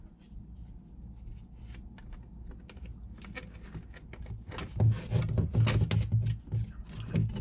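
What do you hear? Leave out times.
Hard plastic clicks, knocks and rattles of a 3D-printed airsoft gun being taken apart by hand, its printed parts and spring-loaded slide assembly handled and set down.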